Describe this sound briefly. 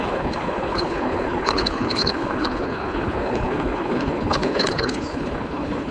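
Steady wind buffeting and road rumble from an electric scooter rolling at speed on city asphalt.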